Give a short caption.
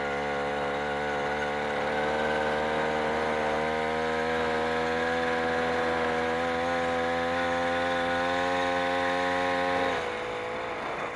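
Motorized bicycle's small frame-mounted engine, fitted with a boost bottle, running under way.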